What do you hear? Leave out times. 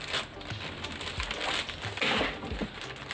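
Plastic bag crinkling and rustling as it is handled and pulled open, with cardboard and foam packing scuffing and scattered small knocks.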